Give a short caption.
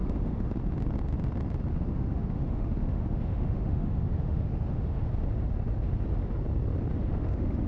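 Space Shuttle solid rocket booster exhaust during powered ascent, heard from a camera mounted on the booster: a steady, loud, deep rumble.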